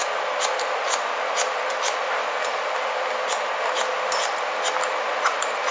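Haircutting shears snipping through wet hair held against a comb, about two short crisp snips a second, over a steady background hiss.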